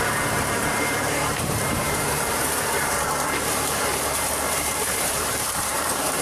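Black & Decker 36-volt cordless blower-vacuum running in vacuum mode: a steady whine of motor and fan over a rush of air. Scattered sharp clicks come as leaves and bits of grit are sucked into the nozzle.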